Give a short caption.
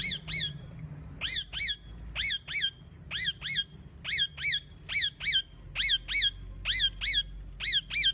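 Rose-ringed (Indian ringneck) parakeet screeching.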